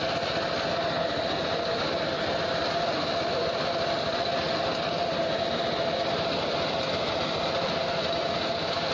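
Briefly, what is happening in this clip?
Walk-behind mini tractor reaper running steadily as it cuts a green fodder crop: the small engine and the cutter bar working at a constant pitch and level.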